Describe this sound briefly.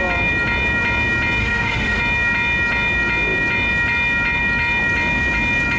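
Freight train's cars rolling past close by, a steady rumble of wheels on rail, with several steady high-pitched ringing tones sounding over it throughout.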